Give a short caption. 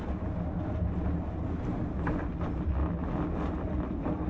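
Hiroshima Electric Railway streetcar heard from inside while running on street track: a low rumble of the wheels with a steady motor hum, and sharp clacks as the wheels cross rail joints.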